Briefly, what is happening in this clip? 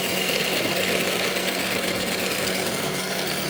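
A power tool working wood: continuous abrasive noise over a steady motor hum.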